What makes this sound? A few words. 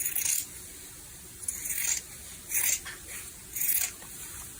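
fabric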